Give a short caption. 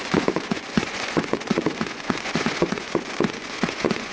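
P7663 Indian Ocean aerial fireworks bursting overhead: a dense, continuous crackling peppered with many sharp pops and bangs.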